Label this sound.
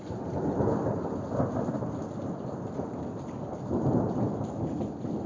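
thunder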